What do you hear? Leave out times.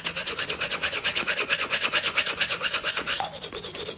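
Toothbrush scrubbing teeth with rapid back-and-forth strokes.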